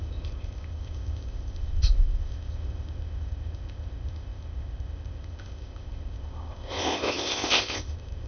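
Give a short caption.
Close-miked eating of yeolmu naengmyeon, cold noodles with young radish kimchi: crisp crunching and wet chewing as the radish greens are bitten.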